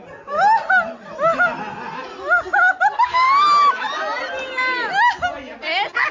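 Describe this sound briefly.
A small group of adults laughing and talking excitedly over one another, with rising and falling high-pitched voices.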